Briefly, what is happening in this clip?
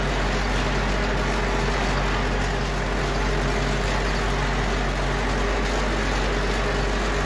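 Universal U650 tractor's four-cylinder diesel engine running at a steady speed as the tractor drives across the field, heard loud from inside the cab.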